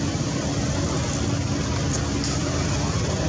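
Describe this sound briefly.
Steady outdoor background noise: an unbroken low rumble and hiss with a faint steady hum.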